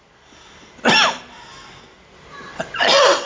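A man coughing twice, about two seconds apart, each cough short and sharp.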